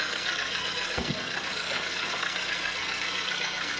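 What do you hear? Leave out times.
Sawmill band saw cutting a block of teak: a hissing cutting noise that swells and fades in slow waves.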